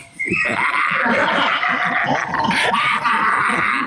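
High-pitched laughter, one long continuous outburst lasting about three seconds, starting about half a second in after a brief gap.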